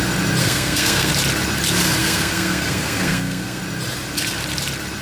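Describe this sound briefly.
Mutton stock (yakhni) boiling in a large steel pot, with a steady low rumble, while handfuls of soaked rice are dropped in with a few scattered wet splashes and drips.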